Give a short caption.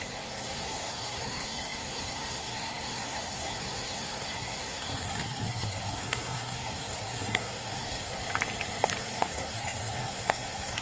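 Gram-flour pakoras deep-frying in hot oil in a pan.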